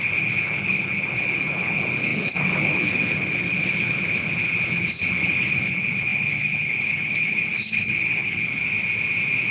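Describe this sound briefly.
Night insects chirring steadily at two high pitches.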